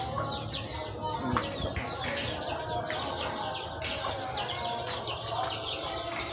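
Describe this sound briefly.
A flock of swiftlets calling.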